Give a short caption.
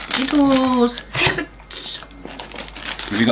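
Plastic crisp packet crinkling and rustling over and over as it is handled.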